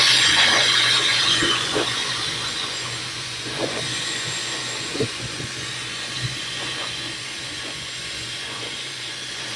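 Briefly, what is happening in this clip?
Handheld hair dryer blowing on still-damp hair.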